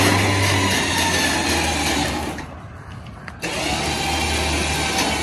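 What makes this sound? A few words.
motor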